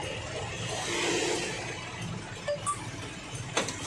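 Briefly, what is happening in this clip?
Road and traffic noise heard from a moving truck.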